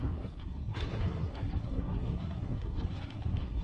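Wind buffeting the microphone of a riding mountain biker's camera in a steady rumble, with several sharp knocks and rattles from the bike over rough trail, the clearest about a second in.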